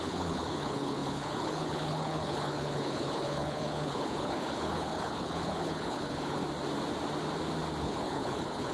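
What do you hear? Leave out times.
Whitewater rapids rushing steadily, under the droning engine of a stand-up jet ski that rises and falls in pitch as it is throttled through the waves.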